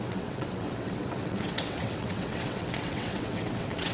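Food wrapper paper crinkling and crackling as it is handled, in quick irregular clicks that thicken from under halfway in, over a steady low room hum.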